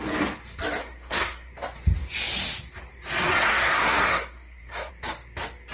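Notched trowel scraping and spreading thinset mortar on a plywood subfloor in uneven strokes. There is a dull thump about two seconds in, a longer scrape near the middle, and a run of short quick strokes near the end.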